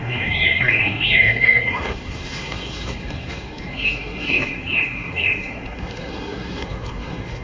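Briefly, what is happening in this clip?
Woodland birdsong: several birds chirping and singing in short repeated phrases.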